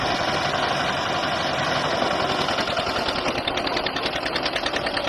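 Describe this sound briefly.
An old diesel tractor engine running loud and steady with a fast, even firing beat.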